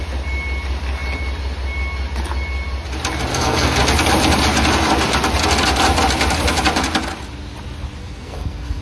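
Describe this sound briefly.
Ready-mix concrete truck running while concrete pours down its chute.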